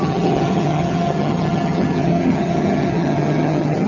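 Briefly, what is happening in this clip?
SANY crawler crane's diesel engine running loud and steady.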